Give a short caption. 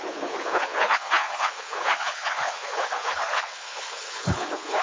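Sea waves washing and breaking against the concrete tetrapods of a breakwater: a steady, surging rush of surf that swells and fades, with a few sharper splashes.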